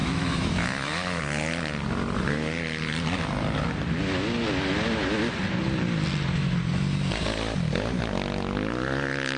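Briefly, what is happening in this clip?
Motocross dirt bike engines revving up and down as the bikes are ridden hard around a dirt track, pitch rising and falling with the throttle and gear changes.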